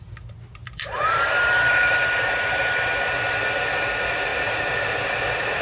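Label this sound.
heat gun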